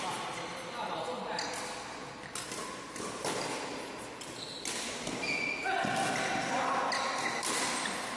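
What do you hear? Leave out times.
Badminton rackets striking a shuttlecock in sharp smacks, many times at irregular intervals during rallies, echoing in a large hall.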